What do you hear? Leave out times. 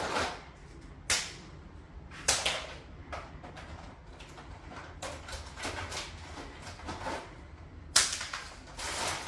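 Plastic wrapper of a packet of ladyfinger biscuits crinkling and rustling as it is handled and opened, with sharp, irregular crackles and taps throughout, some of them biscuits and crumbs dropping onto a tile floor.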